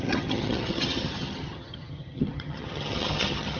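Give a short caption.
A door being opened and shut.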